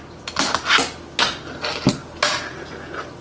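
A fingerboard being popped, flipped and landed on a tabletop and a box obstacle during a trick attempt: a string of sharp wooden clacks from the deck and trucks, some with short scrapes of the wheels or deck, the loudest about two seconds in.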